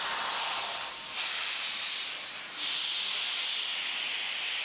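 Steam locomotive blowing steam from its cylinder drain cocks in loud hisses: a steady rush at first, then two stronger blasts, the second about two seconds long.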